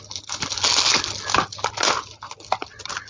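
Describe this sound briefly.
Shiny metallic gift wrap crinkling, crunching and tearing as it is peeled off small gift boxes by hand. It comes in bursts with short pauses.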